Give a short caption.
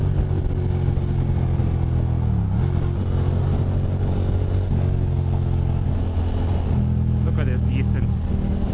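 A 2006 Ducati Monster 620's air-cooled L-twin engine running steadily at highway cruising speed, with wind noise on the microphone.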